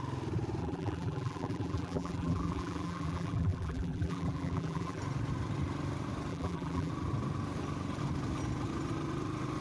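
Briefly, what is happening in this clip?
Motorcycle engine running under way on a rough dirt track. The engine note rises and changes pitch several times as the throttle opens and the gears change.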